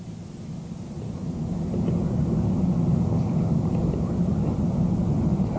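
Three quiz contestants conferring in low, overlapping voices, a jumbled murmur that grows louder over the first couple of seconds as they talk the answer over.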